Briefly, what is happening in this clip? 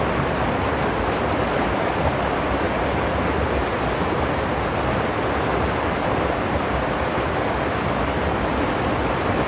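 Rocky stream running over stones: a steady, even rush of water with nothing else standing out.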